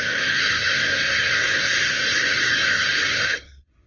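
Electric espresso grinder running, grinding coffee beans into a portafilter: a loud, steady grinding noise over a low motor hum, which cuts off suddenly shortly before the end.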